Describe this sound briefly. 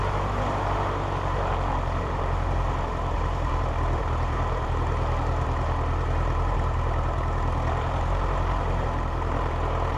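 Light aircraft's piston engine running at low power, close to the propeller, as the plane taxis over grass. The engine note holds steady.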